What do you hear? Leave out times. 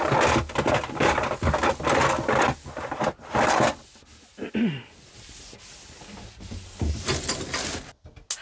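Irregular clatter and rustling of dishes, utensils and a cloth being handled while clearing up a small caravan kitchen, with many sharp knocks and scrapes.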